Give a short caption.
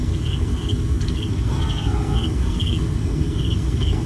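Outdoor field ambience.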